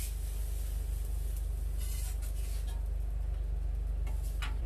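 A food truck's running machinery makes a loud, steady, low drone that shifts slightly just before the end. A few light clicks and scrapes come from a serving utensil working in a plastic takeout container.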